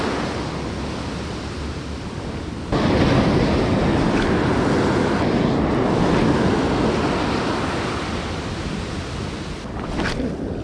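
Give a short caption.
Waves breaking and washing up a sandy surf beach, the noise swelling and ebbing as each wave comes in, with wind on the microphone.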